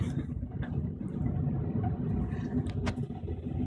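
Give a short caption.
Magnetic stir plate spinning at high speed under a 6061 aluminium heating block, a steady low rumbling hum; the spinning magnet induces eddy currents that push the block up off the plate.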